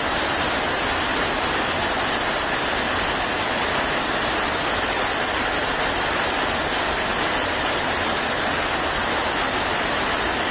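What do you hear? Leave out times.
Steady rain falling on trees and banana leaves: an even, unbroken hiss.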